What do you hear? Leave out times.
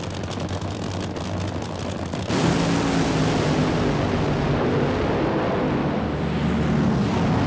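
Two supercharged nitro Funny Car engines at the starting line, running with a rapid crackle.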